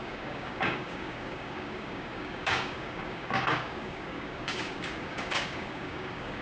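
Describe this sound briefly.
Tarot deck being shuffled by hand.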